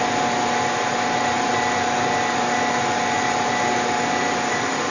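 Steady whirring hum of a laser cutting and engraving machine at work, a few steady tones over an even noise, as its fans and motors run while the head traces over the sheet.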